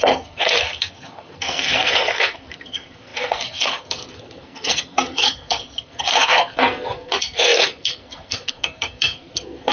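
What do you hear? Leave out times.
Metal hand trowel scraping and scooping potting soil into a plastic pot: irregular scrapes.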